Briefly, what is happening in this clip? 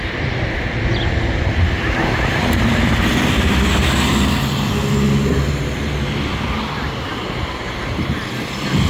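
Road traffic passing close by: car engines and tyre noise swell and fade.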